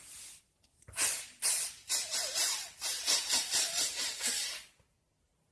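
Breath blown hard through a loosely closed fist as a flutist's breathing exercise (Faustatmung): a long hiss of breath trails off, then about half a second in comes a run of short, quick puffs, roughly three a second, that stop about four and a half seconds in.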